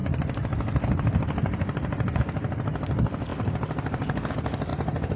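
Small fishing boat's engine running steadily, a fast, even putter.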